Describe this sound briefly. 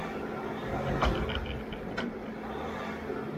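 An off-road vehicle's engine running with a steady hum while it drives slowly along the trail.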